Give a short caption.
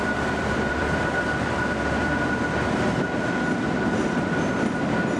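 Class 66 diesel locomotive's EMD 12-cylinder two-stroke engine under power, pulling a rake of coaches out of a covered station.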